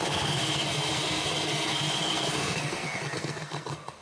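Electric hand mixer running steadily with its beaters whirring through egg yolks in a bowl, then switched off after about three seconds, its whine falling in pitch as the motor winds down. A few clicks and one sharp knock near the end.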